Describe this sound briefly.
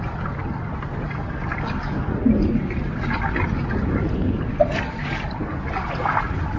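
Wind and sea water washing against a boat on open water, with a faint steady low hum.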